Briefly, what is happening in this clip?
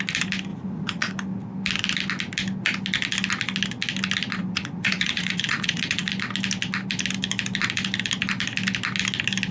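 Fast typing on an Angle 80 custom mechanical keyboard: a dense, continuous run of key clacks, broken by a few short pauses.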